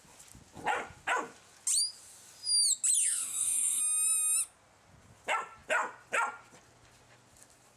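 Rubber squeaky ball squeaking twice, first a short high squeak and then a longer, lower one about a second and a half long. A puppy yaps twice before the squeaks and three times after.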